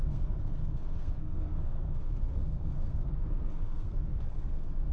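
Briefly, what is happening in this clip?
Steady low road and engine rumble heard inside the cab of a moving camper van at cruising speed.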